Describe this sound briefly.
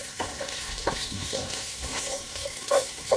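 Potatoes, carrots, onion and tomato paste sizzling in oil in a frying pan, stirred with a wooden spatula.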